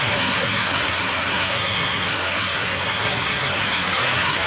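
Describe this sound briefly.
Steady outdoor ambience: an even hiss with indistinct distant voices and a few faint knocks.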